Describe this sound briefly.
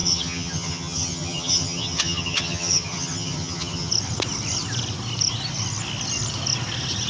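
Outdoor ambience of insects and birds: a short high-pitched chirp repeats at a steady pace, with scattered bird chirps around it. A few sharp clicks stand out.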